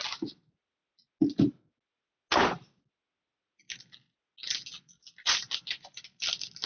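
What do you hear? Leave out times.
Foil wrapper of a trading-card pack crinkling and tearing open.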